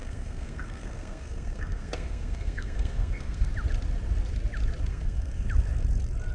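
Wind buffeting the microphone of a bicycle riding along a paved path: a heavy, uneven low rumble that swells through the middle and eases near the end. A faint short high chirp repeats a little more than once a second throughout.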